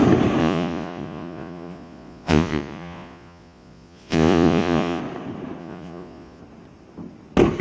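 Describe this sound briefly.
Flashing Fireworks 'Crazy Aces' firework cake firing shot after shot into the air.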